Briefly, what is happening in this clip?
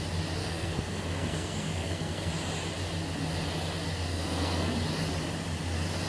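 Self-serve car wash pressure washer running: a steady low pump hum with the hiss of the high-pressure spray on top.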